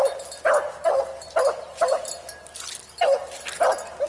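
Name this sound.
hound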